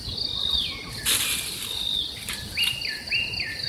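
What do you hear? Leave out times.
Outdoor ambience of birds calling in quick, repeated chirps and short whistles over a steady, high insect trill, with a few brief bursts of noise.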